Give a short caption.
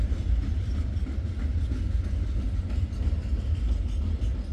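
A long freight train of flat wagons and open-top gondola wagons rolling past, its wheels running on the rails in a steady rumble.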